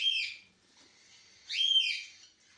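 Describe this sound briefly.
Cockatiels calling.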